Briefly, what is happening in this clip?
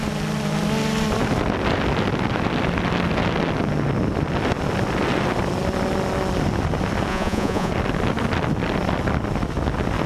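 Blade 350QX quadcopter's motors and propellers, heard from its onboard camera, with wind buffeting the microphone.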